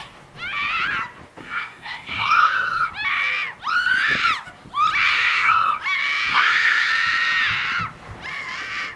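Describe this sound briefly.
Two young girls screaming loudly, over and over, in short high-pitched shrieks: mock panic while acting out an earthquake.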